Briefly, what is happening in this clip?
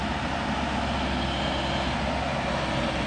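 Volvo ECR88D compact excavator's Volvo D2.6H diesel engine running steadily while the boom and bucket are worked.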